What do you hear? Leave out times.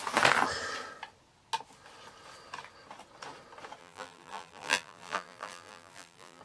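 Screws being turned in with a hand screwdriver on a Hoover Junior vacuum cleaner's motor housing, with the parts handled on cardboard.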